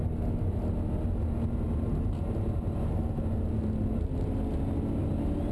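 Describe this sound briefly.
Cabin sound of a 1988 RUF CTR 'Yellow Bird' at racing speed: its twin-turbocharged engine runs loud under hard load, its pitch climbing in repeated runs and dropping back at each gear change and lift.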